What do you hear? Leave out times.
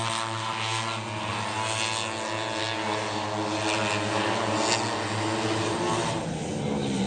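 Engines of several mini speedway motorcycles racing around a dirt oval, their note rising and falling as the riders go through the bends and straights.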